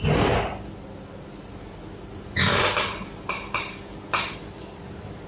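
Small metal parts of a cordless drill's planetary gearbox being handled, with a gear carrier lifted out of the housing and set down on paper. A few short clicks and rustles come near the start and again in a cluster past the middle.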